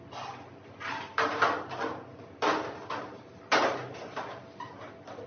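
A series of sharp knocks and clacks of hard parts being handled and fitted while a cabinet is assembled, with four louder ones in the middle of the run.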